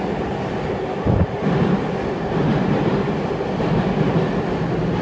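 New York City Subway R188 train arriving at an underground station, its wheels rumbling and clattering on the rails. The sound gets louder about a second in as the cars run close past along the platform.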